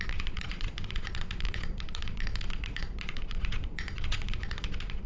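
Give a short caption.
Continuous typing on a Thera 75 mechanical keyboard built plateless, with Rebult Harimau switches, PBT keycaps, and PCB and case foam: a dense, steady run of keystrokes with a few brief pauses.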